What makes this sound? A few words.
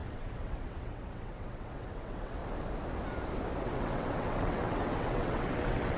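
waves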